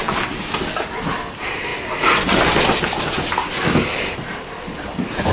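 Bernese mountain dogs at play with a large plush toy, a dog vocalizing. About two and a half seconds in there is a louder burst of rapid rattling for about a second, and a short low vocal sound comes just before the end.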